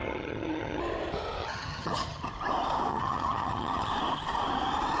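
Maverick Quantum 2 Flux 3S brushless RC monster truck running, its electric motor whining. There is a sharp knock about two seconds in, then a louder, steadier whine as the truck drives on.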